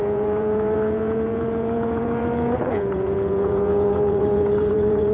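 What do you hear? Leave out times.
A 1990s Honda Civic's four-cylinder engine at full-throttle acceleration. It revs up through the gears, and the pitch drops sharply at each upshift.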